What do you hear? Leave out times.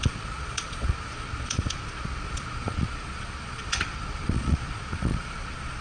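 Irregular light clicks and taps of hands handling the plastic wiring-harness plugs and leads on an X13 ECM blower motor's control module, with a few soft low knocks, over a faint steady high hum.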